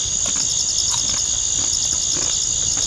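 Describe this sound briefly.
Night insect chorus: a steady high-pitched trill with a faster pulsing trill a little lower, running without a break. Scattered sharp clicks sound over it.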